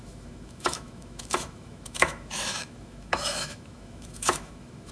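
Chef's knife slicing a green bell pepper on a wooden cutting board: about six sharp knocks of the blade against the board, irregularly spaced roughly a second apart, with two brief scraping swishes in the middle.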